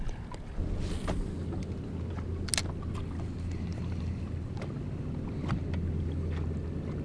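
Boat's electric trolling motor humming steadily from about half a second in, with a few light clicks and one sharp click about two and a half seconds in.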